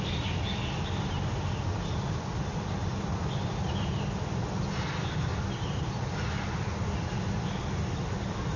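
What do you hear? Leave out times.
Outdoor ambience with scattered short bird chirps over a steady low rumble and a thin, steady high-pitched tone.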